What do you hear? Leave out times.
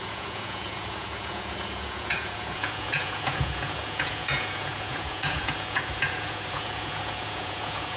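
Clams cooking in a frying pan on the stove, a steady hiss, with chopsticks tapping and scraping against the pan in irregular clicks.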